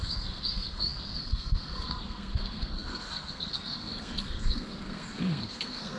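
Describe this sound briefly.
Small woodland birds chirping and singing continuously, over a low, uneven rumble of wind buffeting the microphone.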